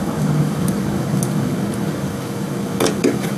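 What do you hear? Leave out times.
Irregular light clicks and taps of small plastic and metal parts being handled while the keypad's tiny screws are refitted with a small cross-head screwdriver.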